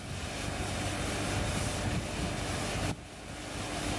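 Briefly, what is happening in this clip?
Laymor Sweepmaster 8C sweeper's Cummins diesel engine running.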